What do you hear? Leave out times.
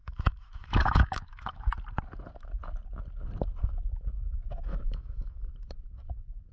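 Audio from a camera held underwater.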